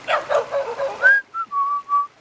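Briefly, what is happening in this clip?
Dogs barking in short bursts, again and again, with a few brief high gliding calls between the barks.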